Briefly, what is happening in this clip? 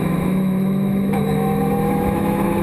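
Thunder Roadster race car's engine heard from inside the open cockpit at racing speed.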